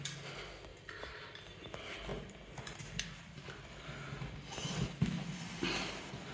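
Steel triangle handle and its clip squeaking and clinking under load as a training strap is pulled taut: several short, high squeaks with small clicks, repeated with each pull.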